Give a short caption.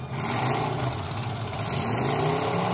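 Demolition derby cars' engines revving hard, the pitch swinging up and falling back several times as the cars push and ram each other.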